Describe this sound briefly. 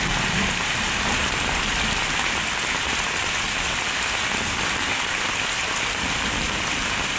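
Heavy rain falling on a paved road.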